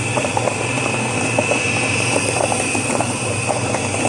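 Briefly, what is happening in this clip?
Stainless-steel colloid mill running steadily under load, grinding tiger nuts into milk, with its slurry recirculating through the return pipe into the hopper; a constant motor hum with a steady high whine.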